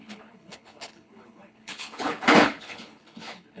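A skateboard ollie on carpet: a sharp knock as the tail is popped about two seconds in, then a louder thud half a second later as the board and feet come down, and a smaller knock about a second after.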